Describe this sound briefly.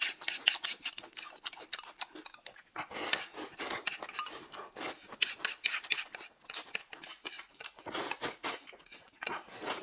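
Close-up eating sounds: loud slurps of noodles and broth in separate bursts, with chewing and small clicks between.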